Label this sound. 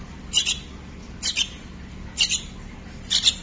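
baby bird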